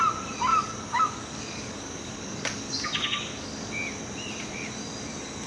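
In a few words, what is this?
bird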